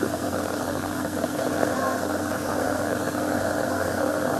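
Steady low hum and hiss of background room tone, with no distinct event.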